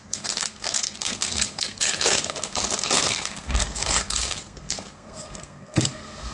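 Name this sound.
booster pack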